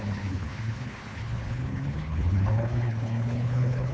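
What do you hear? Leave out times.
A sports car's engine revving up and down as it drives through deep flood water, over a steady rushing noise of water.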